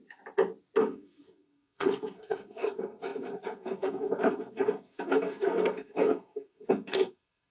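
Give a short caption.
Screwdriver backing screws out of the rear of a Commodore SuperPET's case: scattered clicks and scrapes.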